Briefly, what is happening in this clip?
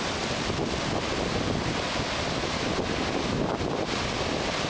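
Ocean surf breaking and washing up the sand, with wind buffeting the microphone: a loud, steady rush of noise.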